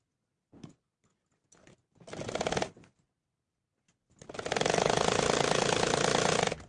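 Domestic sewing machine stitching: a short run that picks up speed, then a longer steady run of rapid stitches that stops suddenly, with a few light clicks of handling before.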